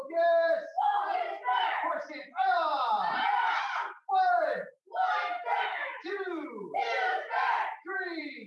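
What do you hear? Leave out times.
A class of young martial arts students shouting in unison.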